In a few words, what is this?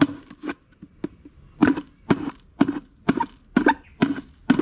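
clay pot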